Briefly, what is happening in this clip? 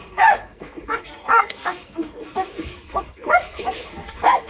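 Ten-day-old golden retriever puppies squeaking and whimpering while nursing.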